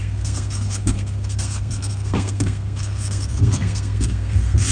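Marker pen writing a word on paper: faint, quick scratching strokes, one a little louder near the end, over a steady low hum.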